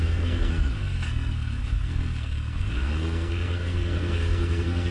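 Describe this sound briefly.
Yamaha motorcycle engine running at low revs while the bike creeps forward, its pitch sagging and picking back up several times.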